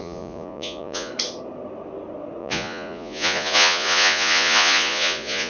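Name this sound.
ticking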